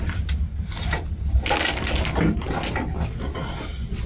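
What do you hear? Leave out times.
Wood fire crackling in a small clay wall hearth, with scattered snaps over a low steady rumble.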